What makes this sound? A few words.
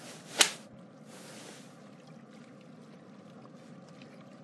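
click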